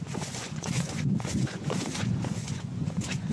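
Footsteps through wet, matted dead grass: a run of soft, irregular steps.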